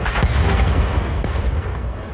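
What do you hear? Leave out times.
Daytime aerial fireworks barrage.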